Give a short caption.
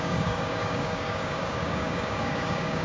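John Deere S770 combine harvester running under load while harvesting: a dense steady diesel drone with several high, steady whining tones on top.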